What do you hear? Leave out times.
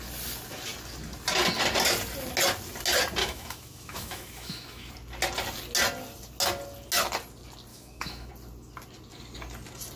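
Metal spoon scraping and clinking against a metal wok as a thick, saucy goat stew is stirred, in several short bursts of strokes with pauses between.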